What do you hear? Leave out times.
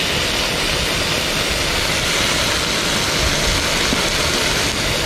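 Slices of beef sizzling in a frying pan.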